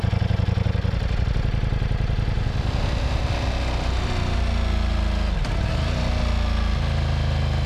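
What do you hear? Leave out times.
Ducati Diavel V4's V4 engine running with a steady, loud exhaust note.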